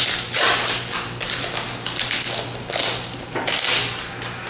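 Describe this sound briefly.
Magic.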